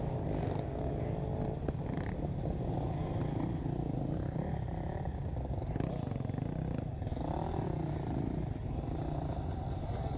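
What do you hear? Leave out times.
Several dual-sport dirt bike engines running close by, a steady idle with revs rising and falling a couple of times as bikes pull away and ride past.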